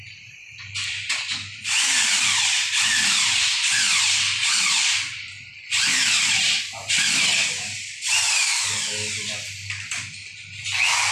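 Corded electric drill boring into a wall in repeated bursts of one to two seconds, with short pauses between them.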